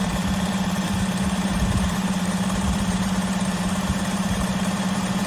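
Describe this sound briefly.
JAGKING 5330D direct-drive sewing machine running at a steady speed, stitching along a zipper on a leather strip.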